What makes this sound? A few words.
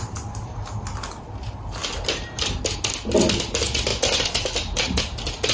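cat treat toy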